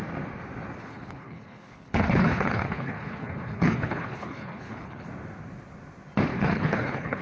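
Aerial fireworks shells bursting: three loud booms, roughly two seconds apart, each trailing off over a second or two with crackling.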